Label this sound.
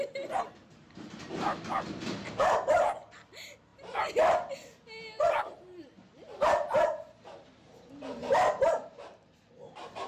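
dog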